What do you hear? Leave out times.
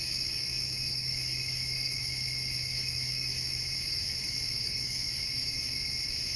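Steady evening chorus of crickets and grasshoppers, several high-pitched trills going on without a break.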